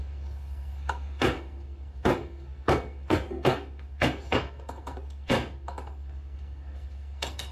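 A series of about eight sharp knocks from a metal espresso portafilter full of ground coffee being tapped on the wooden counter to settle and level the grounds before tamping, with two faint knocks near the end.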